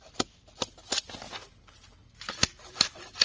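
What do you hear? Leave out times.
Irregular sharp clicks and knocks of bamboo being cut and handled, coming in quick runs with short pauses.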